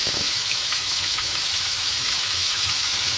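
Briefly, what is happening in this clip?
Sliced onions, green chillies and tomato pieces sizzling steadily in oil in an aluminium kadai as they sauté down.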